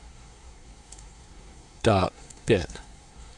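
A few faint computer keyboard keystrokes as a filename is typed, over a faint steady hum. A man's voice says ".bin" near the end.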